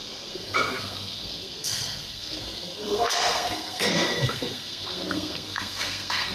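Scattered knocks and rustling noises, with a louder rustle about three seconds in and a sharp knock just after it.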